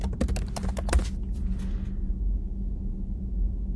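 Computer keyboard typing: a quick run of keystrokes over the first second and a half, a few more by about two seconds in, then only a faint steady hum.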